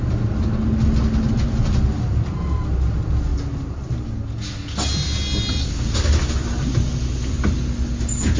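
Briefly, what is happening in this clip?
Low-floor city bus heard from inside the cabin near the front, its drivetrain and road noise making a steady low rumble.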